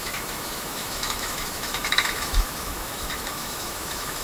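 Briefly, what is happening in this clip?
Aerosol spray-paint can spraying red fill onto a wall in short, faint bursts with light clicks between them.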